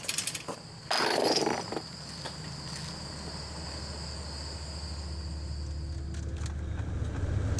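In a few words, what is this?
insects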